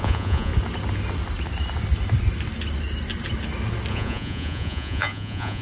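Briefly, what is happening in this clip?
Camp gear being handled: a run of clinks and knocks.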